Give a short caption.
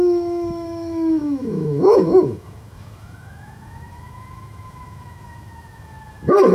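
A Great Pyrenees howling: four long howls, each starting high and sliding down in pitch, joining a fire truck siren. The siren wails faintly underneath, its pitch slowly rising and falling.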